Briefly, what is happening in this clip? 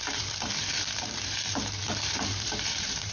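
Chopped onions and garlic sizzling in hot oil in a metal kadai while being sautéed.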